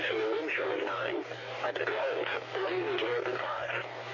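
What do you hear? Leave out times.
Speech only: a NOAA Weather Radio broadcast voice reading out wind reports, received over a radio with a steady low hum underneath.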